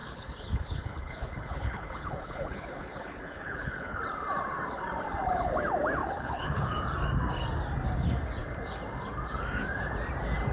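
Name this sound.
siren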